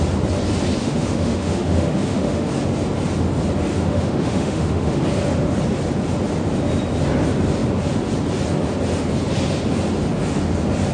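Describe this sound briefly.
Board duster rubbing across a chalkboard, a steady scrubbing as the chalk writing is wiped off, over a steady low hum.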